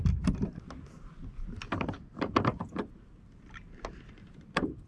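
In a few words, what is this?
fish handling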